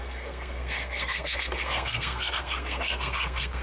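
Fine metal tip of a glue applicator bottle rubbing quickly back and forth over a glossy playing card as glue is spread across it, several short scratchy strokes a second, starting about a second in.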